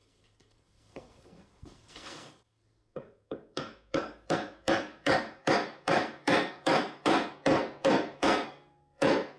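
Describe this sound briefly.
A hammer tapping a glued square wooden peg into a round hole in a sapele board.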